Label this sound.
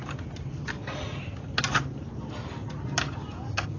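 clicking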